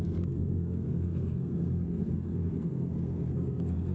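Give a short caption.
A stationary motorcycle's engine idling steadily.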